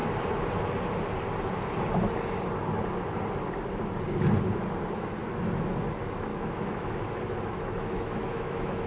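Steady tyre and road noise heard inside the cabin of a 2020 Tesla Model S at highway speed, with no engine note from the electric drive. A short thump about halfway through.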